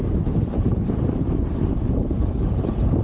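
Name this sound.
wind noise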